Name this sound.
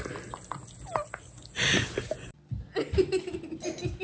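laughter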